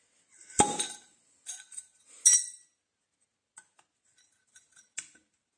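Flensburger swing-top beer bottle opened: a sharp pop about half a second in, then a rattle and a bright clink as the porcelain stopper and wire bail knock against the glass. A few light clicks follow near the end as a 3D-printed plastic attachment is pushed onto the bottle neck.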